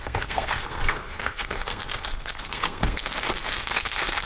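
Paper and packaging being handled: a run of small crinkles and crackles as a folded user manual is tucked into the mesh pocket of a hard-shell carrying case, with a light knock about three seconds in.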